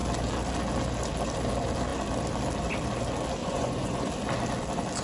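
Ramen broth bubbling at a low boil in an electric hot pot, a faint steady hiss, with a couple of faint light clicks.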